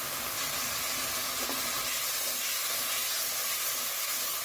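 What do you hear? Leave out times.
Sliced onions and whole spices sizzling steadily in hot oil in a metal karai, stirred with a metal spatula that scrapes against the pan a few times.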